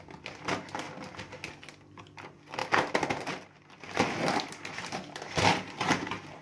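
Plastic wrapping of a store-bought sponge cake crinkling and crackling as it is slit with a knife and pulled off, in an irregular run of crackles with louder ones about two and a half, four, five and a half and six and a half seconds in.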